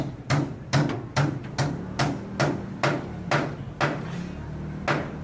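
Hand hammer striking wooden formwork boards in a steady run of about two and a half blows a second for some four seconds, then a single blow about a second later.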